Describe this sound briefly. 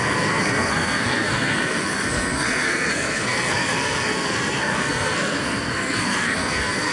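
Handheld blow torch flame hissing steadily as it is swept over wet acrylic paint.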